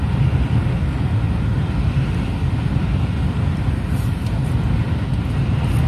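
Steady low rumble inside a car's cabin while it waits in traffic with the engine idling.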